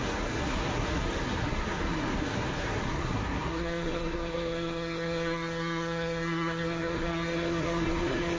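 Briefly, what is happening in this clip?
Motor and propeller of a depron model F-22 plane, heard from a camera on board over a hiss of rushing air.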